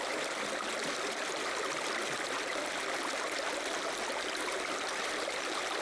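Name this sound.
nature ambience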